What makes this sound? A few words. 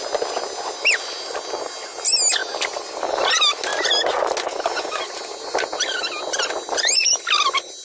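animal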